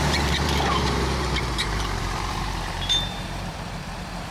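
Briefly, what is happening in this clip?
Timberjack 1110D tracked forwarder's diesel engine running, its revs rising and falling several times as the machine works.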